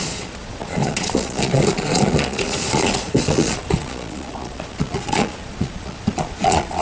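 A taped cardboard shipping box being handled and slit open: irregular scraping, rustling and light knocks on the cardboard.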